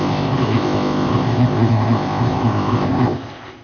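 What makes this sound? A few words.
garage door opener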